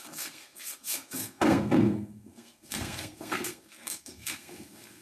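A trigger spray bottle squirting and a microfibre cloth rubbing over a cardboard box, in short strokes, with one louder sharp sound about one and a half seconds in.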